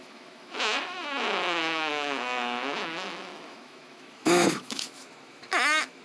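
A person's voice making one long groan that falls steadily in pitch, wavering slightly, followed near the end by two short, louder vocal sounds.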